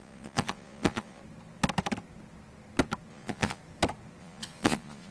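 Typing on a computer keyboard: irregular keystroke clicks, some in quick runs of several, as a string of numbers is entered.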